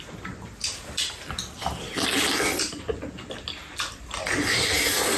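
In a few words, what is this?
slurping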